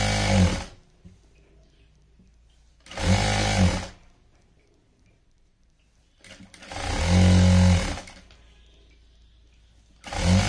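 Jack industrial sewing machine stitching in four short bursts of about a second each, stopping in between while the cloth is guided along.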